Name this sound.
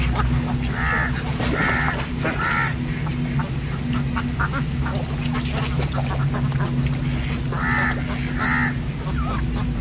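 duck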